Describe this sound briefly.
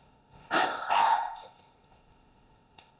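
A dog barking.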